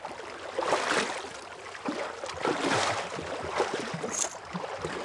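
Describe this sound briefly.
Lake water lapping and sloshing in the rocky shallows, in swelling washes.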